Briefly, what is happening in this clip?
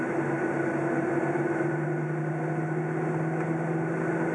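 Cabin noise of a Boeing 737 taxiing, heard from a seat over the wing: the jet engines run at low taxi power with a steady hum whose pitch shifts slightly a few times.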